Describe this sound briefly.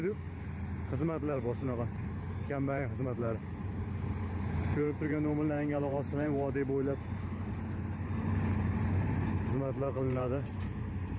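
A man talking in short phrases over the steady low drone of a Claas Jaguar self-propelled forage harvester chopping maize into a truck.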